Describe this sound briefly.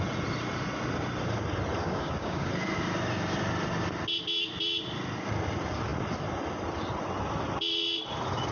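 Steady wind and road rush from riding a motorbike, broken by several short vehicle-horn toots.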